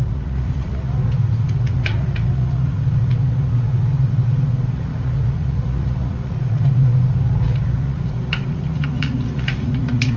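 A steady low hum runs throughout, with a few light clicks and taps as battery connector leads are fitted onto a UPS battery pack by hand, most of them close together near the end.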